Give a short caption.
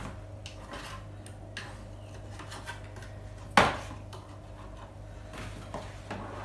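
Scattered light clicks and taps of marbles and a plastic spoon against plastic paint pots and a plastic tray.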